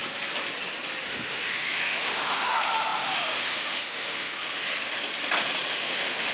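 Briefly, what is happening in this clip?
Slot cars racing on a multi-lane track: a steady whirring hiss of small electric motors and cars running in their slots, with a few sharp clicks.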